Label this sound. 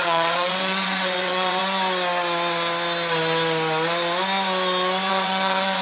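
chainsaw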